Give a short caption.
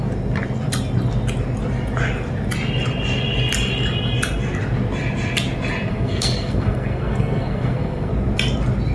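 A person chewing and eating, with many irregular small clicks and smacks, over a steady low hum.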